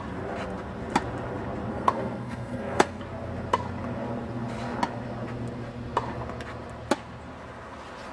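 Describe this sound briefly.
Tennis racket striking the ball in a quick volley exchange at the net.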